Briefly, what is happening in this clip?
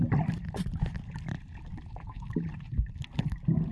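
Underwater sound picked up by the camera while snorkeling: a continuous muffled low rumble of moving water and bubbles, with many scattered small clicks and pops.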